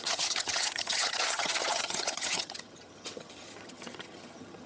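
Foil wrapper of a football card pack being torn open and crinkled by hand for almost three seconds, then a few faint ticks as the cards are handled.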